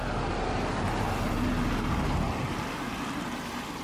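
Car towing a small teardrop caravan passing close by, its tyre and engine noise swelling to a peak about two seconds in, then fading as it pulls away.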